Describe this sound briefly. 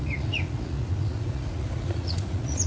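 A young chick peeping: short, high cheeps in quick runs of several at a time.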